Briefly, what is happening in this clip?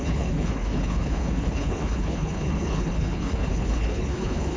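Steady low mechanical rumble of bakery machinery running, with a faint high whine over it.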